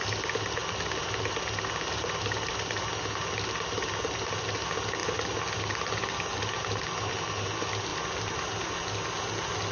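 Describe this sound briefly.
KitchenAid Artisan stand mixer running steadily, its beater churning buttercream in the steel bowl.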